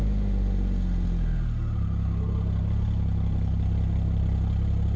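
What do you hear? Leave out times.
Porsche 991 Turbo S and Audi RS6 engines running at a steady low idle.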